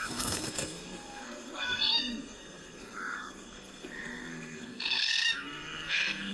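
Red-tailed black cockatoos calling: several short, scattered calls, the loudest a little past halfway. A bird's wingbeats are heard near the start as it takes off.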